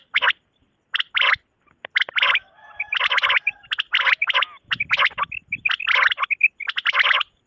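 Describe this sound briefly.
Common quail (batair) calling over and over: short, sharp call notes in quick runs of two or three with brief gaps between runs, the kind of call recording played to lure quail when hunting.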